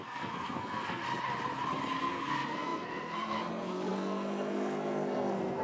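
Car tyres squealing as the cars slide through a wet corner. A car's engine note then rises and falls as it passes.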